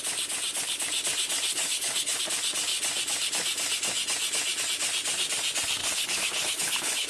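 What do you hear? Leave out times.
Schoenner Lipsia toy steam engine running at a steady speed on its first steaming after repairs: a fast, even beat of exhaust steam and hiss.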